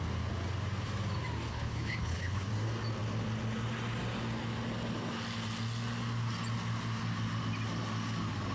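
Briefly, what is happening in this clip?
Heavy diesel engine of earthmoving machinery running, its low note shifting in steps as the engine speed changes.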